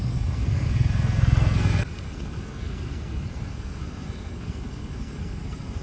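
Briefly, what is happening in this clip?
Engine of a passing motor vehicle.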